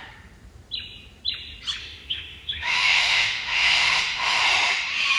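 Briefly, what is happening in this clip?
Wild birds calling: a few short whistled notes.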